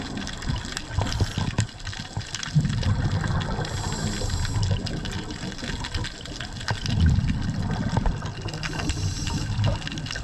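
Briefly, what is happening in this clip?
A scuba diver breathing through a regulator underwater.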